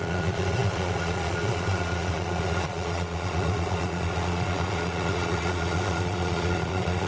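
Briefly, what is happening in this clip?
Boeing 747-400 freighter's four turbofan engines running at taxi power: a steady loud rumble with a thin whine that slowly falls in pitch.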